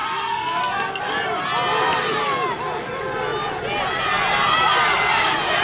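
Football crowd in the stands shouting and yelling over one another while a play runs, getting a little louder toward the end.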